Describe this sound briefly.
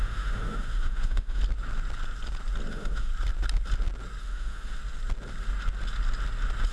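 Wind buffeting the microphone of a helmet-mounted camera over the rumble and rattle of a downhill mountain bike riding a rough dirt trail, with frequent small knocks from the bike over roots and rocks.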